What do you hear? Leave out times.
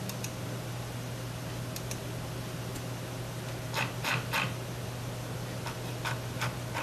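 Scattered sharp clicks from a computer mouse and keyboard being used.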